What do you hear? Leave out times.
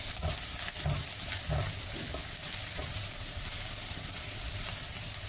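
Chopped onions sizzling in hot oil in a kadai while a spatula stirs them, with scattered scrapes and taps of the spatula against the pan.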